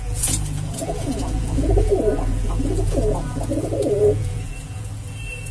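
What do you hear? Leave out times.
Domestic pigeon cooing.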